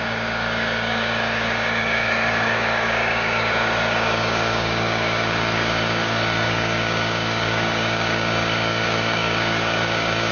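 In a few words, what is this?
air compressor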